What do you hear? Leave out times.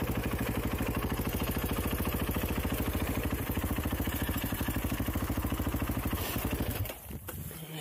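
Snowbike engine (dirt bike on a track kit) revving hard, rising and falling.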